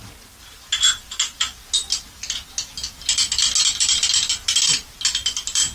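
Rapid mechanical clicking and ticking as the table handwheel of a SIEG vertical milling machine is worked by hand. A few scattered clicks come at first, then a quick, dense run of them from about halfway through.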